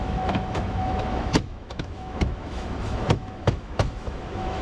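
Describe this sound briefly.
Plastic door trim panel of a Chevrolet Volt's front passenger door being hung and pressed onto the door.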